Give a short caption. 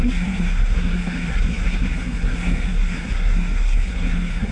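Water rushing steadily along the hull of a sailboat under sail, with wind blowing on the microphone.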